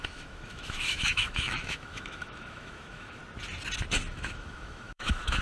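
Shallow surf washing and splashing, in bursts of hiss, over a faint steady high tone.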